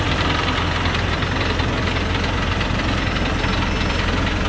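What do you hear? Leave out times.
Thaco Foland truck's diesel engine idling.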